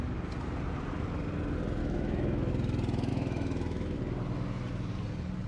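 Kawasaki Versys 650's parallel-twin engine running steadily under way, with wind and road noise over an action camera's built-in microphone.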